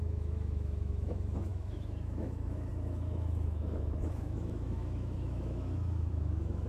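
A motorbike running at low speed along a street, with a steady low rumble of wind buffeting the microphone.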